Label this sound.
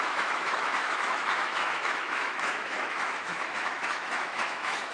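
applause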